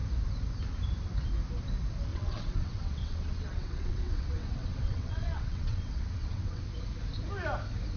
Perfection park, Taipei - Playing badminton
Playing badminton, Sony PCM D50 + Soundman OKM II
信義區, 台北市 (Taipei City), 中華民國, 23 June 2012